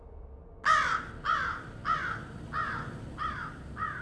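A crow cawing, a run of about six harsh caws a little under two a second, each fainter than the last.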